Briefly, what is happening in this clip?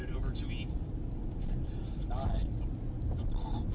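Steady low road and engine rumble inside a car cruising at highway speed.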